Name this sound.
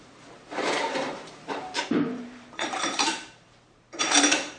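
ratchet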